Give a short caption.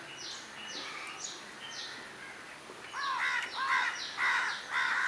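Crows cawing.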